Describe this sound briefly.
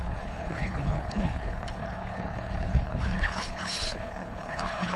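A motor on a small fishing boat humming steadily with a low throbbing rumble, with small clicks and rustles from tackle being handled at the boat's side.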